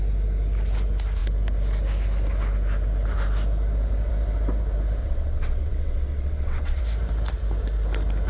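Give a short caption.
Heavy engines idling with a steady low rumble as an excavator loads a dump truck.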